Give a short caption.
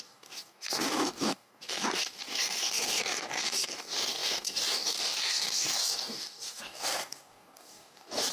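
Irregular rustling, crinkling and scraping of nylon camping gear and dry leaves being handled: a folded pop-up tent being unpacked and laid out on the forest floor.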